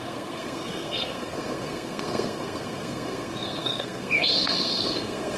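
Songbirds calling outdoors: a few short chirps, then a louder whistled call about four and a half seconds in, with a sharp click during it, over faint steady background noise.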